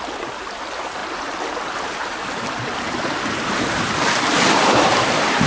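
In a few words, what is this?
ocean waves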